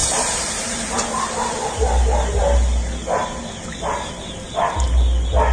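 Milk poured from a glass bowl splashes into an aluminium kadai of dry-fried semolina. A dog barks repeatedly, roughly once a second, through the second half.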